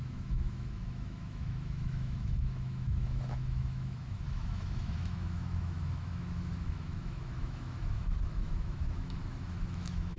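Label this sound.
motor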